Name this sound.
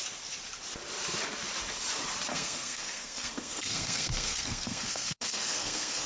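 plastic rustling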